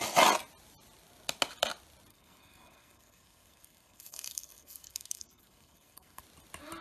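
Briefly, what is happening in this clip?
A cardboard box of baking soda being handled and opened on a table.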